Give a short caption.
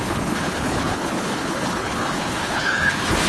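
Indian Ocean shore-break surf on a sandy beach: foam hissing as it washes over the sand.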